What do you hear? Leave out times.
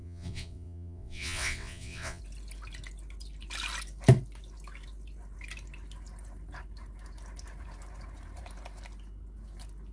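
Hands squeezing and rubbing wet ground maize through a chiffon-cloth sieve over a bowl, with faint squelching and liquid dripping as the starch water is pressed out.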